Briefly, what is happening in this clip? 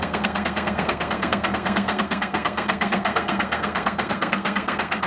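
Steam traction engine working under load as it pulls a plow, its exhaust beating in a rapid, even rhythm.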